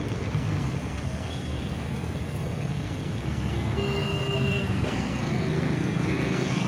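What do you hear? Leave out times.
Street traffic noise: motor vehicles running and passing as a steady, continuous din.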